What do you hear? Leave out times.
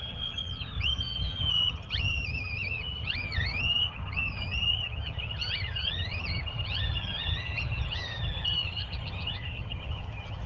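High, wavering coyote yelps and whines.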